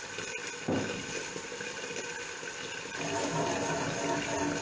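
Pans cooking on a gas hob with a steady simmering hiss, a sharp knock about a second in, and a louder, busier stretch from about three seconds in as a saucepan is handled.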